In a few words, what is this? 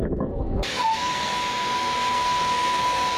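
waterfall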